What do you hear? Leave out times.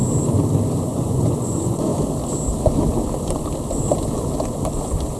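Steady rain falling during a thunderstorm, a constant watery hiss.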